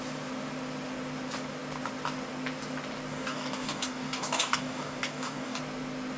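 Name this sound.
computer clicks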